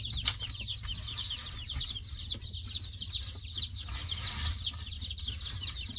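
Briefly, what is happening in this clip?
A crowd of baby chicks peeping nonstop in a dense, high-pitched chorus, with a few dull knocks of the plastic waterer being handled.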